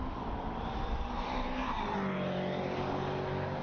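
McLaren 720S GT3 Evo race car's twin-turbo V8 running as the car approaches. The engine note drops in pitch about halfway through, then holds steady.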